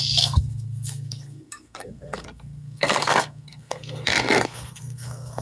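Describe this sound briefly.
Plastic play food and a toy frying pan clattering and knocking as they are handled, with a few sharp knocks.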